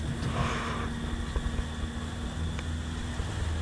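A small fishing boat's engine running steadily with a low hum, with a few light clicks.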